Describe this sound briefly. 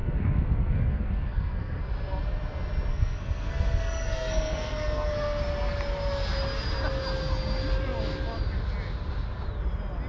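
Electric ducted fan of a Freewing L-39 RC model jet whining in flight.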